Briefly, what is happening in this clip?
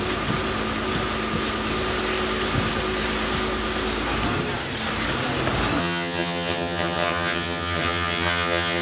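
Diesel engine of a Venice vaporetto (water bus) running with a steady hum.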